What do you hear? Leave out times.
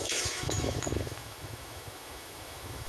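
Five pistol shots from a Glock 20 SF firing 10mm Auto Cor-Bon Hunter 200-grain round-nose rounds over a chronograph.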